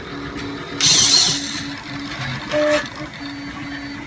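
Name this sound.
servo motor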